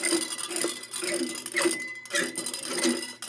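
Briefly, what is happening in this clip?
A high-pressure sodium bulb's screw base being twisted out of its porcelain socket, stuck tight: irregular squeaks and scraping from the threads, broken by a few sharp clicks.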